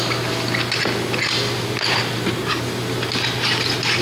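Handling noise of fire hose being folded into a fire engine's bumper hose tray: soft scuffs and a scattering of short clicks and knocks, about one every half second, over a faint steady low hum.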